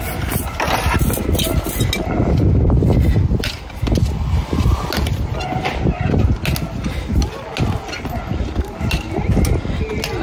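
A farrier's steel hand tools working on a horse's freshly trimmed hoof: irregular sharp clicks about every second or so, over low handling noise.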